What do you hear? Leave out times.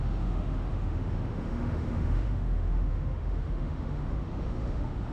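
Downtown street traffic.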